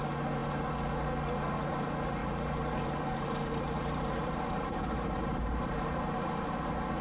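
Large ship's engines running at idle: a steady, even hum.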